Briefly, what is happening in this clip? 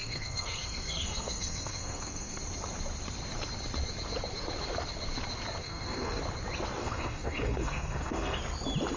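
Shallow mountain stream babbling over a pebble bed.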